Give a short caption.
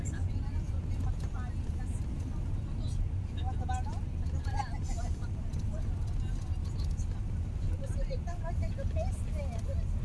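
Steady low drone of a moving coach bus heard from inside the passenger cabin, with quiet scattered chatter of passengers over it.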